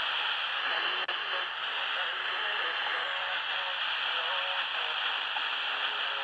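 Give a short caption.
Portable FM radio receiving a weak long-distance station through heavy static hiss, with a faint programme barely audible underneath. This is typical of a fading Sporadic-E signal.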